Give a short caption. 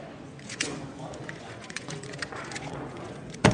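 Rapid clicking of a magnetic MGC Square-1 puzzle being turned in a speedsolve.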